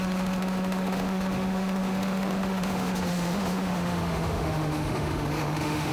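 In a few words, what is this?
race car engine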